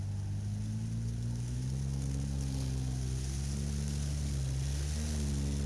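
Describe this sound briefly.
Polaris RZR side-by-side engine revved hard over and over while stuck in a deep mud hole, its tyres spinning in the water, the pitch rising and falling repeatedly.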